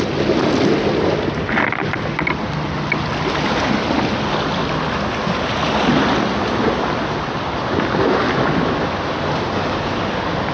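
Small waves lapping and splashing against a rocky lakeshore, with wind on the microphone. A few sharp clicks and knocks stand out about one and a half to two and a half seconds in.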